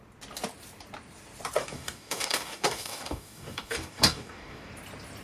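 A string of irregular light clicks and knocks of small hard objects being handled, with one sharper knock about four seconds in.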